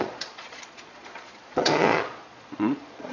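Plastic FPV goggles being handled and shifted on a wooden tabletop: two short rubbing scrapes about two seconds apart, with a few light clicks.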